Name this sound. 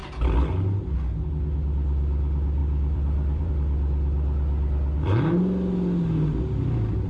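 car exhaust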